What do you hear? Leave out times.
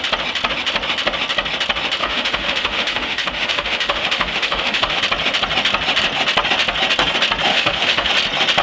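6 hp Fairbanks Morse throttle-governed gas engine on a half-scale Otto friction-drive tractor running steadily while belted to a circular sawmill, with a quick, even beat of metallic clattering strokes.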